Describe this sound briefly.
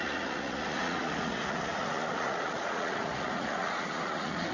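Airbus A340's four jet engines at takeoff thrust as it lifts off and climbs away.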